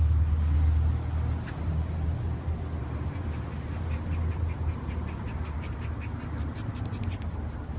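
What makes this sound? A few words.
dog paws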